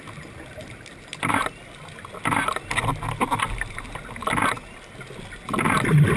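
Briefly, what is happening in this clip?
A scuba diver breathing through a regulator underwater.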